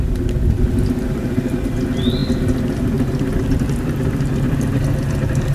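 Homemade waste-motor-oil heater, a brake-disc burner under an inverted flower pot, burning steadily: a low, continuous draft noise as the stove draws through its chimney. A short rising chirp comes about two seconds in.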